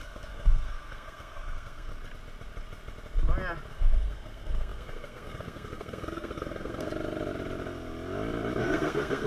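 Dirt bike engine running at low revs, its pitch rising and wavering near the end, with a few dull thumps along the way.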